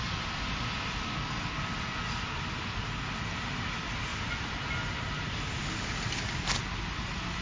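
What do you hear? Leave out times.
Steady low rumble of outdoor city noise heard from high up, with two brief sharp clicks.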